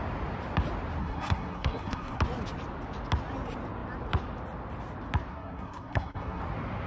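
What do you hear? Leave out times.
A basketball dribbled on an asphalt court.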